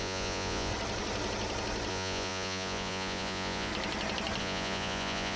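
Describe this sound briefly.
10 HP piston air compressor running steadily after a cylinder-head service, with a low hum under it. One head had not been drawing air and the compressor was making too little air; its sound has changed now that it draws properly.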